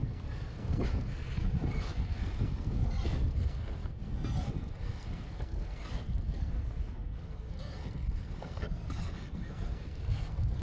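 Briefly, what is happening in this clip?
Wind noise on the microphone and water lapping against a kayak's hull, with scattered small knocks and clicks.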